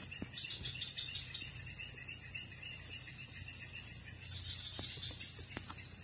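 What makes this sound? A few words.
insects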